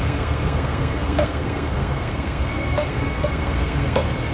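Steady low drone of ship's engine-room machinery, with an oxy-acetylene torch heating a ring on a pump motor's rotor shaft. Four sharp metallic clicks stand out over it.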